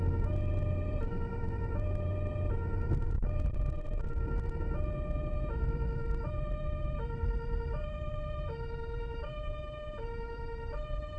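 German two-tone emergency siren (Martinshorn) on the transport car, switching between a high and a low tone about every three-quarters of a second. It is heard from inside the car over engine and road rumble.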